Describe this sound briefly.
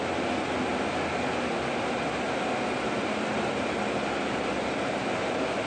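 Steady cabin noise inside a moving Proterra ZX5 battery-electric bus, with a faint high whine over the road noise.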